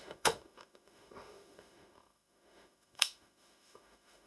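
Two sharp clicks about three seconds apart, with faint rustling between, from handling a flat chisel and an SDS drill, the chisel being readied to fit in the chuck.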